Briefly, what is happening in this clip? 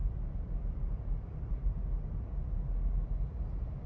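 Steady low rumble of a car heard from inside its cabin while it sits almost still in traffic, with the engine idling.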